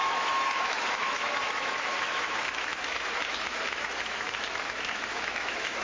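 Audience applauding steadily in a dense patter of many hands clapping. A held tone fades out about half a second in, and another begins near the end.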